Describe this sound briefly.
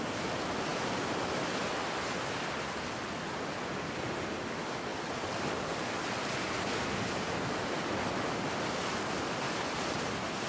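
Lake Superior waves washing in and breaking over rock ledges along the shore: a continuous rush of surf that swells and eases gently.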